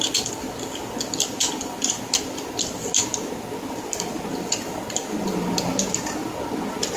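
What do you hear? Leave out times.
Irregular light clicks and taps of plastic parts being handled and fitted together while a ring light and tripod stand are put together.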